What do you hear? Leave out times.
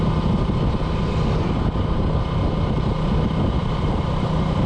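Small motorbike's engine running steadily, an even hum with no revving up or down.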